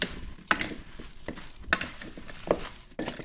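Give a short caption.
Metal tongs tossing oiled, halved Brussels sprouts in a glass bowl.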